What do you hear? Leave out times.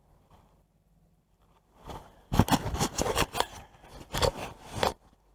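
Close rustling and scraping handling noise on a body-worn camera, gloved hands and jacket working a rod and reel.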